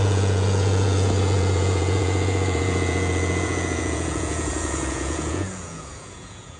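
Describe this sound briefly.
John Deere diesel tractor engine running flat out under heavy load as it drags a weight-transfer sled down the pulling track, a steady, even drone.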